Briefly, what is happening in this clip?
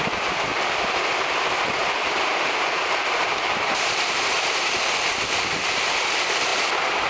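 Steady rushing of a rocky stream's rapids and small cascades, white water running over stone ledges.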